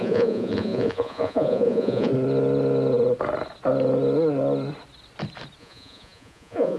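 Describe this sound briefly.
A dog growling in four long spells, with short knocks and scuffles between them.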